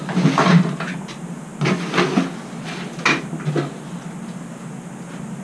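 Knocks and clunks from things being handled and moved around a workbench, in several small clusters, with the sharpest knock about three seconds in.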